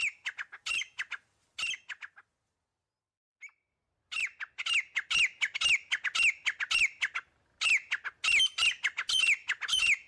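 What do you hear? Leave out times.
Grey francolin calling.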